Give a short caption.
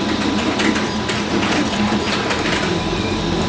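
RepRap Huxley 3D printer running a print: its stepper motors whir in short runs whose pitch jumps from one note to the next as the print head moves, over a steady high whine. Small ticks are scattered throughout.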